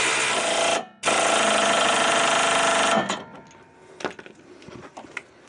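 Pneumatic impact wrench (air gun) with a short socket hammering the lower nut of a new sway bar end link on a 2007 Honda Fit tight. It runs in two loud bursts with a short break about half a second in, stops about two and a half seconds in, and is followed by a few light clicks.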